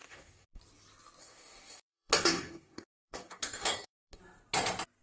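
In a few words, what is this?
cookware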